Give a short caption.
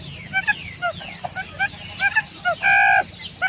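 Birds chirping in many short, repeated notes.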